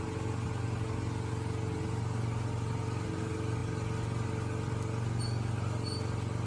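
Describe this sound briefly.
Steady mechanical drone with a deep hum and a few steady tones above it, like a running engine or motor.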